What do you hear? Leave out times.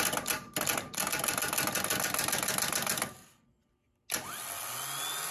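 Delco 29MT starter on the bench: a rapid run of clacks from its solenoid. After a short break the starter motor spins up with a rising hum. The solenoid is faulty: it has failed internally and only now and then makes the electrical connection that runs the motor.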